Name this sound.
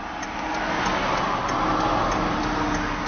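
diesel engine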